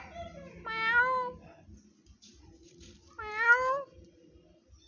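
Stray kitten meowing: a faint falling meow at the start, then two loud high-pitched meows, one about a second in and one about three and a half seconds in.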